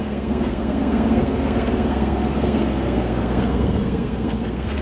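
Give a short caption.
Dune buggy engine revving as the buggy drives over sand dunes.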